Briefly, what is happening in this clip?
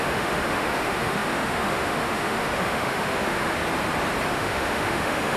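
The Beas River in flood: a swollen, silt-laden torrent rushing over and between boulders, making a loud, steady rush of water that never lets up.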